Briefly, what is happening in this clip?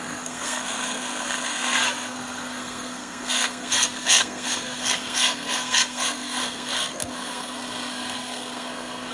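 Hot air rework station blowing steadily with a low hum and air hiss, while an adhesive snap-dome sheet is peeled off a remote control's circuit board, crinkling and crackling in several irregular spells as the heat-softened glue lets go.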